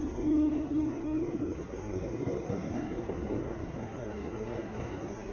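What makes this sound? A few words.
electric train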